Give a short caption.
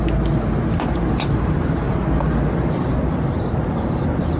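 Street traffic.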